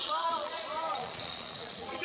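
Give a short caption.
Live basketball play on a hardwood gym floor: the ball bouncing as it is dribbled, sneakers squeaking in short bursts, and players' voices calling out, all echoing in a large hall.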